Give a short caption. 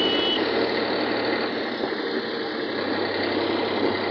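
Sonalika tractor's diesel engine running steadily while the tractor drives along, heard close up from the driver's seat.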